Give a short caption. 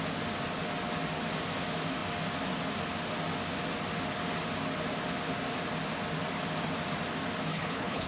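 Steady hum and hiss of ventilation and air conditioning, with one steady tone held through it and no change in level.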